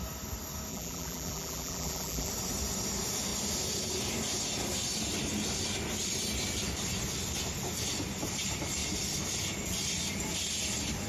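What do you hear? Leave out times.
A train passing through a station.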